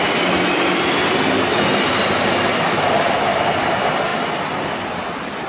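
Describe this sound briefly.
Street traffic passing.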